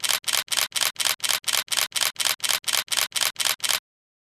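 Camera shutter firing in a rapid continuous burst, about four clicks a second, that stops suddenly about four seconds in.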